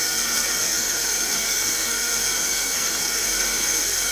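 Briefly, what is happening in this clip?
Manurhin KMX 326 Swiss-type CNC lathe running, a steady high-pitched hiss.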